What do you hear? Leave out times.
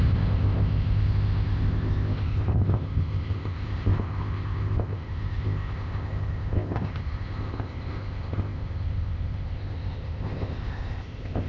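Motorcycle engine running steadily while riding slowly through town.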